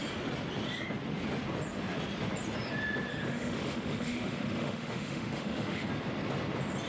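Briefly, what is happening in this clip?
Freight train wagons rolling past, wheels clattering steadily over the rail joints.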